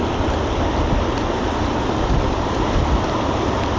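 Steady rush of flowing creek water, with a low wind rumble on the microphone.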